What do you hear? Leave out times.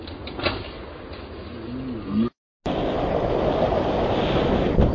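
A few knocks as a skateboarder falls onto the pavement and his board rolls away. After a brief break comes heavy wind noise buffeting the microphone of a paraglider in flight; this is the loudest part.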